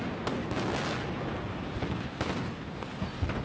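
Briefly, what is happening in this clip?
Explosive demolition charges going off in sequence during the implosion of a brick high-rise apartment tower.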